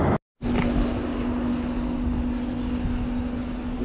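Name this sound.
stream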